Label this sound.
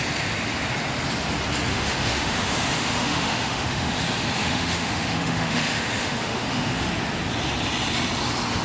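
wind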